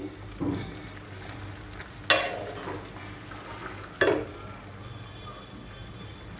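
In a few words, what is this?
plastic packet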